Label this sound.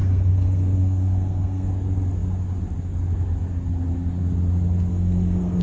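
hum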